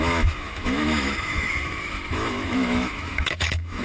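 Dirt bike engine revving up and easing off several times while riding a trail, with wind on the microphone. A few sharp knocks come about three and a half seconds in.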